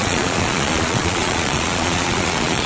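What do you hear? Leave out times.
Fast-flowing stream rushing over boulders below a waterfall: a steady, even wash of water noise.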